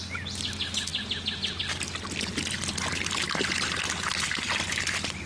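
Water splashing and trickling, with a run of quick high bird chirps about half a second in.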